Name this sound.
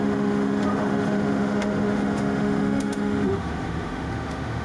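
off-road vehicle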